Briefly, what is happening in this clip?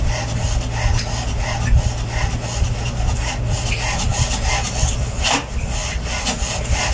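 HP Smart Tank 515 inkjet printer printing a page.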